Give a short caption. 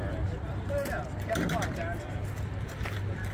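Indistinct background voices of people talking, over a steady low hum.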